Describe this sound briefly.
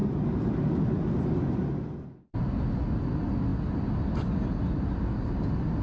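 Steady roar of a Boeing 737 MAX 9's cabin noise during descent, its CFM LEAP-1B engines and the rush of air heard from a window seat over the wing.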